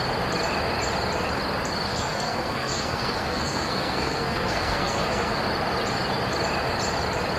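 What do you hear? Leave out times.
Outdoor evening ambience: insects chirping in a steady high chorus over a low, even background noise.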